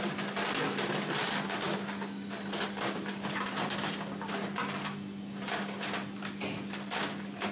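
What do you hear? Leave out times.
Wires being handled and pressed against a troffer's sheet-metal housing.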